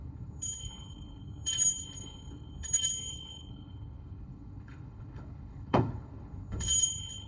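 Altar bells rung at the elevation during the consecration of the Mass: three bright, ringing strikes about a second apart, then a fourth about six and a half seconds in, each fading over about a second. A single dull thud comes just before the last ring.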